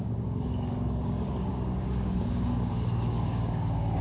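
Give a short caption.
Heavy diesel truck engines running loud through several short cuts, with engine-brake (Jake brake) bark and revving that rise and fall in pitch.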